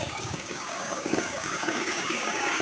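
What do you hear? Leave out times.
Water jetting into a concrete tank crowded with hybrid catfish, a steady rushing splash with many small splashes at the churning surface.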